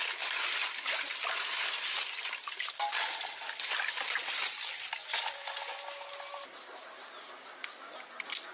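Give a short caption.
Hands washing live field crabs in water in a metal pot: loud splashing and sloshing with many sharp clicks of shells and claws against the metal.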